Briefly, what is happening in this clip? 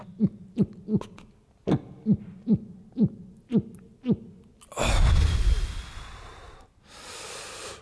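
A man's voice making wordless sounds: a sharp exhalation.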